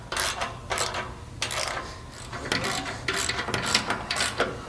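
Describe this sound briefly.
Socket ratchet wrench clicking in short, uneven runs as the nuts on a trailer jack's mounting-bracket bolts are tightened down.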